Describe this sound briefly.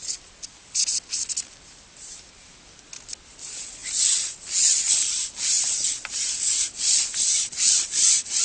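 A long carbon fishing pole sliding over camouflage clothing as it is shipped hand over hand.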